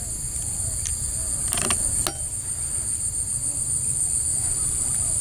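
Steady high-pitched buzzing of an insect chorus, with a short cluster of sharp clicks about one and a half seconds in.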